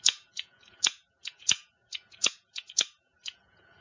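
Pistol-grip trigger torch sparker snapped over and over: sharp metallic clicks, a strong one about every three-quarters of a second with softer clicks between. Its flint is worn, which the owner takes to be why it does not make a spark every time.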